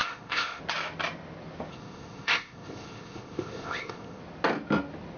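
Hard rod case for a tenkara rod being opened: a few short rasping strokes as the cap is twisted off, then the rod in its cloth sock drawn out of the tube, with a few sharp clicks and knocks.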